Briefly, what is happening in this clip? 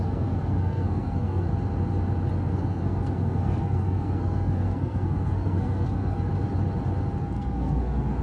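Steady cabin drone of an Airbus A320 in flight, heard inside the cabin by a window: jet engine and airflow noise with a steady whine over a low hum.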